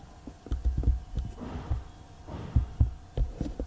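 Several soft low thumps and clicks, with two brief breathy rushes, over a faint steady electrical hum: handling noise near the microphone.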